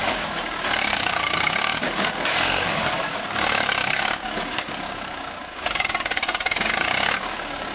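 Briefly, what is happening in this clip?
Swaraj 744 tractor's three-cylinder diesel engine working hard as it pulls a trolley loaded with soil through soft dirt.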